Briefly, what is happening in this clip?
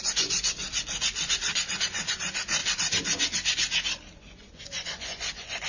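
Sandpaper scrubbed rapidly back and forth on the bare steel backing of a drum-brake shoe, sanding it down before a new lining is attached. Two long runs of quick, even strokes with a short pause between.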